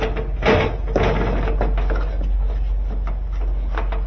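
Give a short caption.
Handling noise as a corrugated plastic drain hose is worked onto a washing machine: irregular scraping and rubbing of plastic against the sheet-metal cabinet, with a few sharp clicks and knocks, over a steady low hum.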